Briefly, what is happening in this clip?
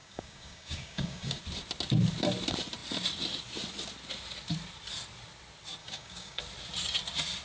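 A plastic hamster food bowl handled and lifted in a glass tank: scattered clicks and scrapes.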